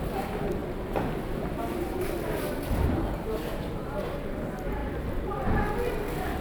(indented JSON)
{
  "title": "Birobidzhan, Jewish Autonomous Region, Russia - Market at closing time - Soundwalk",
  "date": "2015-10-31 17:02:00",
  "description": "Crossing the market, mostly under the roof. Babushkas, kids, footsteps, foil, cardboard. Binaural recording (Tascam DR-07+ OKM Klassik II).",
  "latitude": "48.79",
  "longitude": "132.93",
  "altitude": "84",
  "timezone": "Asia/Vladivostok"
}